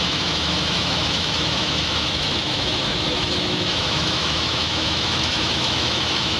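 MSRTC bus's diesel engine running steadily at cruising speed, with road noise, heard from inside the driver's cabin.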